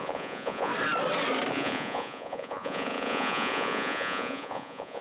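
Lifeboat falls running through the davit blocks as the boat is lowered: a busy run of creaks and squeaks.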